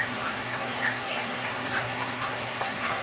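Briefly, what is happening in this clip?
Young Icelandic Sheepdog puppies squeaking and whimpering.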